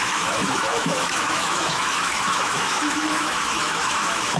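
Steady rush of pumped water splashing down in a home-made rain chamber, with a couple of faint clicks.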